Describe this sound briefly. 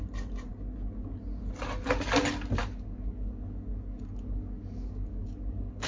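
Plastic packaging and cables being handled: scattered light clicks and taps.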